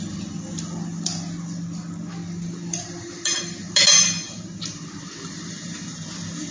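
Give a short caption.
Metal spoon and fork clinking and scraping on a ceramic plate of rice: scattered sharp clicks.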